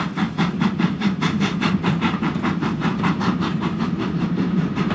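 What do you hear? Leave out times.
Steam locomotive pulling away, its exhaust chuffing in sharp, hissing beats that quicken as it gathers speed.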